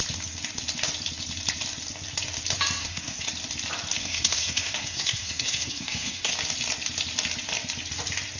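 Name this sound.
sizzling oil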